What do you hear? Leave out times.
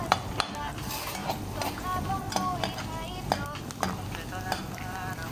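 Chopped onions sizzling in hot oil in a metal frying pan, stirred with a metal spoon that scrapes and clicks against the pan again and again.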